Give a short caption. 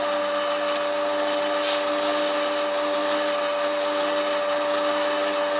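Small electric screw oil press running steadily while it presses almonds: a constant motor hum and whine with a gritty grinding hiss as the screw squeezes out the oil and pushes out the pressed cake.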